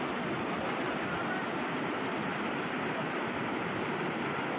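Floodwater rushing and churning through a breach in a washed-out road where a culvert has collapsed, a steady torrent of water.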